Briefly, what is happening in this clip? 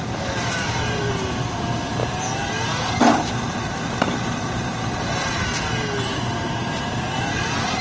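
Tennis balls being volleyed in a steady drill.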